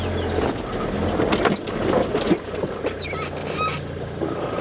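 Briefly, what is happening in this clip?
Off-road 4x4's engine running at a crawl, with many sharp cracks, snaps and scrapes from branches rubbing and breaking against the bodywork as it pushes through dense brush.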